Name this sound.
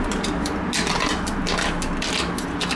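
tube squeezer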